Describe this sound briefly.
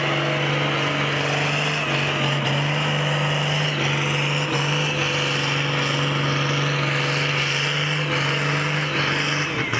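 A tractor's diesel engine working hard under full load as it drags a weight-transfer pulling sledge. It runs at a steady note for most of the time.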